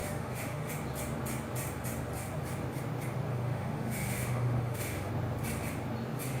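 Gillette plastic safety razor scraping through lathered day-and-a-half stubble around the lip and chin in quick short strokes, several a second, with a few longer, louder strokes about halfway through.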